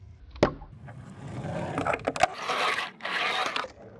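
A fingerboard smacking down sharply on a wooden mini ramp a little over half a second in, then its small wheels rolling and scraping across the wood for a couple of seconds, with another sharp click partway through.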